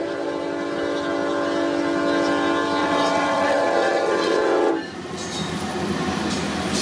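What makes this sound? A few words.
freight train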